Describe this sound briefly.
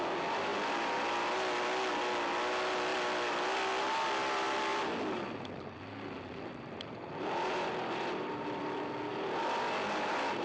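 Superstock speedway car's V8 engine heard from inside the cockpit, held at high revs down the straights.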